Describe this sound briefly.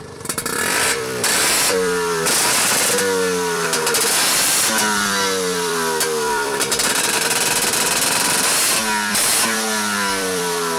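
Vespa PX150's single-cylinder two-stroke engine running through an aftermarket bigbox exhaust with twin tail pipes.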